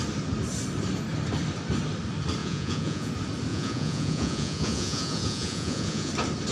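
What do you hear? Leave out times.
Loaded BCNA covered freight wagons of a goods train rolling past at close range.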